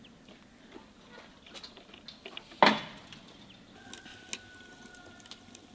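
A covered cast-iron pot cooking over a wood fire: scattered small crackles and ticks, one sharp knock just before the middle, and a faint thin whistle lasting about a second and a half near the middle.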